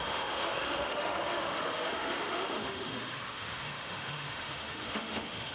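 00 gauge model tank locomotive running along the layout with its coaches: a steady whirr of the small electric motor and the wheels on the rails, easing off a little as it goes and cutting off suddenly near the end. The track is dirty, which makes the loco stutter.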